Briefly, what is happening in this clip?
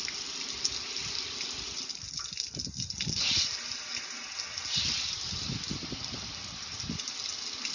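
Streams of water pouring onto a gas grill's metal lid and control panel and splashing onto concrete, a steady gushing splash, with occasional low rumbles.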